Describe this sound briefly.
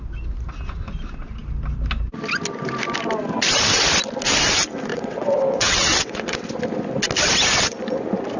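DeWalt cordless circular saw cutting through a 4-inch timber fence post with its blade set flat.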